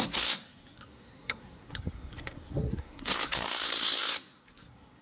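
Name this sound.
impact driver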